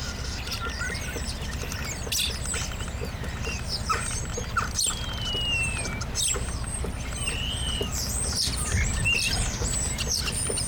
Crewe St, Seahouses, UK - starlings on the harbour light ...
starlings on the harbour light ... dpa 4060s clipped to bag to zoom h5 ... bird calls from ... herring gull ... lesser black-backed gull ... all sorts of background noises ... boats leaving harbour ... flag lanyard bouncing off flagpole ... divers preparing equipment ...